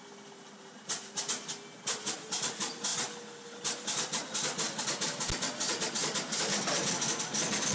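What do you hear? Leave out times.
Vintage Duvant diesel engine running just after being started.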